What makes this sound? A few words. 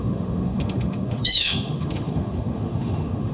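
blue jay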